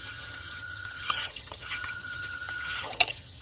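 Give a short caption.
Small electric motor of a WPL C24 RC crawler pickup whining high and steady in on-off spurts at low throttle, with its tyres crunching and scraping over dirt, twigs and roots.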